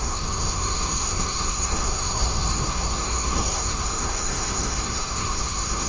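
Steady faint hiss of dental equipment, with one short, faint high beep about three seconds in.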